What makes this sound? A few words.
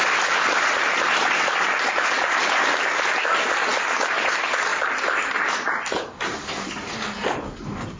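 applause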